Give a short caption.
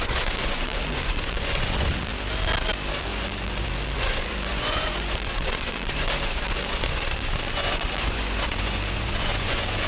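A tiny whoop micro-drone's 6x17 mm brushed coreless motors and propellers buzzing in flight, a harsh, hissy drone whose pitch wavers up and down as it manoeuvres.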